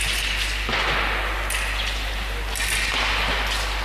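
Foil bout in progress: a few sharp clacks and scrapes from fencers' feet striking the piste and blades meeting during an attack, with a low steady hall hum underneath.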